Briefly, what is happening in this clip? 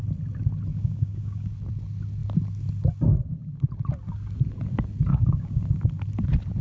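Muffled underwater sound picked up by a camera held beneath the surface.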